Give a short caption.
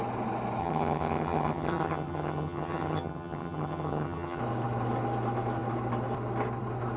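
Benchtop drill press running steadily while an 11/16-inch spade bit bores shallow counterbores into a cambará wood block.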